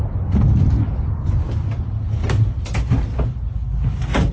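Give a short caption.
Short knocks and clicks inside a motorhome over a low steady hum.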